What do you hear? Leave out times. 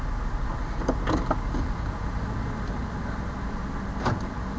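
Cabin sound of a 1999 Ford E150 van with its engine running.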